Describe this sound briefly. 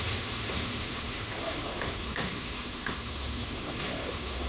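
Sliced onions sizzling as they fry in hot oil in a pot, stirred with a wooden spoon, with a few light knocks of the spoon against the pot.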